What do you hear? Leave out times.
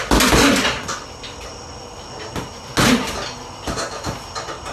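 Gloved punches landing on a hanging heavy bag.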